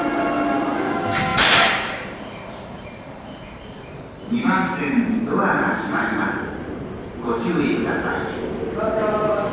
Chome Kanda Surugadai, Chiyoda-ku, Tōkyō-to, Japonia - Ochanomizu Station
One of Tokyo's busy railway stations, also one of the most wonderful views in the city. Recorded witz Zoom H2n
Tōkyō-to, Japan, December 2014